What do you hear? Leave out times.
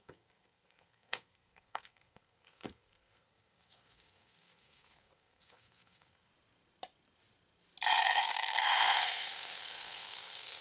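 Diagonal cutters snipping and prying at the crimped metal top of the keg's inner canister.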